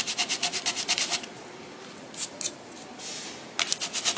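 Wooden fork tines sanded back and forth on sandpaper, a quick rasping stroke about seven times a second. The strokes stop about a second in, leaving a couple of light scrapes, and start again near the end. The chipped tip is being ground back into a point.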